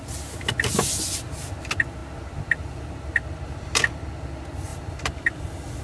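Tesla Model S parking-sensor chime giving short high beeps about every three-quarters of a second as the car reverses into a parking space, over the low rumble of the cabin. A brief rustle comes about half a second in and a single click about three and a half seconds in.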